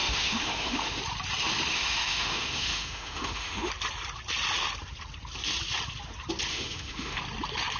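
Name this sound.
water splash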